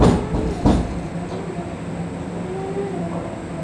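Two dull knocks, about two-thirds of a second apart, over a steady low hum.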